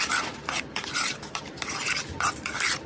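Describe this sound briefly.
Metal spoon scraping around a ceramic bowl as it stirs a thick mayonnaise sauce, in quick, continuous strokes.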